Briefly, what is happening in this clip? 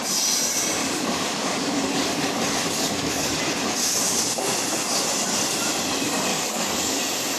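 Push-pull regional express train of UIC-X coaches with an E464 electric locomotive passing through the station at speed. Its wheels and bodies rush past loudly.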